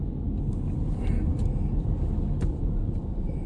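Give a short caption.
Car cabin noise while driving slowly at low speed: a steady low rumble of engine and tyres, heard from inside the car.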